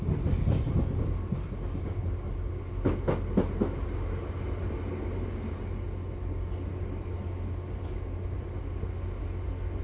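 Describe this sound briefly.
A Class 465 Networker electric multiple unit heard from inside the passenger saloon while running: a steady low rumble with scattered clicks from the wheels on the track.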